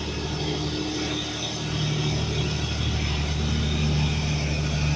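Heavy diesel truck engine, a tractor unit hauling a loaded flatbed semi-trailer, running steadily at an even pitch as the truck drives past, growing louder about two seconds in as it comes close.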